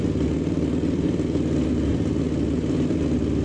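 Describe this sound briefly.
Freshly rebuilt Honda TRX450 single-cylinder four-stroke ATV engine, with a ported OCP head and stage three cam, idling steadily while still cold just after start-up.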